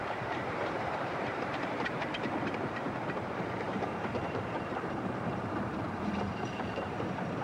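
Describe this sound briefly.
Romney, Hythe and Dymchurch Railway 15-inch-gauge miniature steam train running past with its coaches, wheels clicking over the rail joints, growing louder as it comes close.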